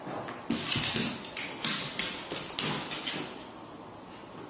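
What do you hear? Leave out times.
Dogs' claws scrabbling and paws knocking on a hardwood floor during rough play, in three bursts of quick scratches and thumps.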